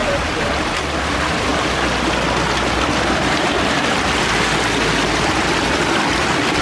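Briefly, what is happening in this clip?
Water from a backyard pond waterfall spilling over several stone ledges into a rock-lined stream and pool: a steady rushing and splashing.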